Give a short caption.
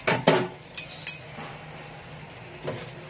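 Metal utensils clinking and knocking against an air fryer's wire rack and basket as a whole roast chicken is turned over, in scattered sharp taps.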